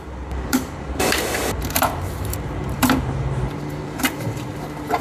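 Sharp plastic clicks and snaps, one roughly every second, with a short scrape about a second in. They come from prying out the safety tabs on the fuel injector electrical connectors with a screwdriver and unplugging the connectors.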